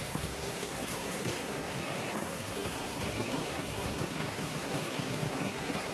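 Water pouring and splashing out of a pickup truck just pulled up out of the river, running onto the concrete ramp as a steady rushing hiss, with a few small knocks.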